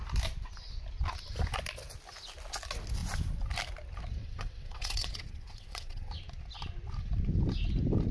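Bull terrier crunching a dried beef trachea chew: irregular sharp cracks as the hard cartilage rings break between its teeth. A low rustling rumble grows louder near the end.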